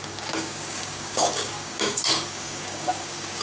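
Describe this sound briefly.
Metal slotted spoon scraping and clinking irregularly against an aluminium cooking pot as chicken, onions and tomatoes are stirred in masala, with a frying sizzle and a steady low hum underneath.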